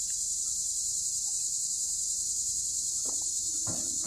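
A steady, high-pitched chorus of evening insects such as crickets, with a fast even pulse. There are a couple of faint knocks near the end.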